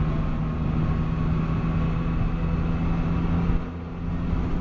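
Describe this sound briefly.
2021 Yamaha MT-09's three-cylinder engine running at a steady cruise, heard from the rider's seat.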